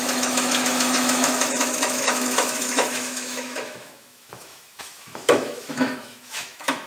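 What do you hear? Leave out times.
Benchtop bandsaw running with a steady motor hum.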